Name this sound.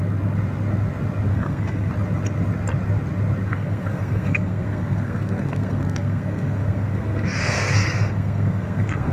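hum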